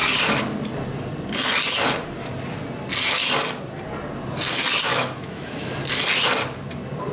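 Large needle scraped across a square of sandpaper in six scratchy strokes, about one every one and a half seconds. The needle is held bare in the fingers, not yet fitted into a paper cone to make it louder.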